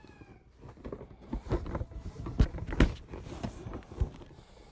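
Cardboard product box handled and turned over close to the microphone: rubbing and rustling with a string of sharp knocks, the loudest two coming about two and a half and three seconds in.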